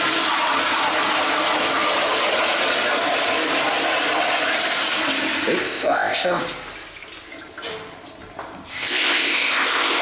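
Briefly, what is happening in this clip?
Commercial flushometer toilet flushing.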